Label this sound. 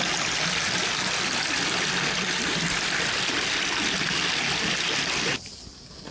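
stream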